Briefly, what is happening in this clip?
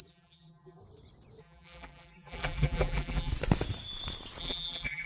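Common kingfishers calling: a string of short, very high-pitched, shrill whistled chirps repeated throughout.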